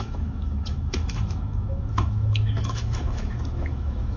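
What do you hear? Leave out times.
Scattered small clicks and taps from handling a Samsung Galaxy Tab A 10.1's back cover and frame.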